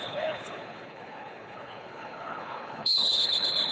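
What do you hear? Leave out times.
Referee whistles echoing in a large hall.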